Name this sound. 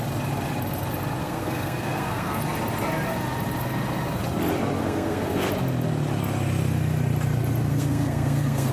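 motorcycle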